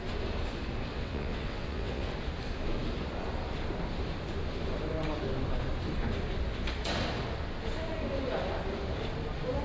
Airport Marrakesch-Menara - security zone, elevator
security zone, after the checks, elevator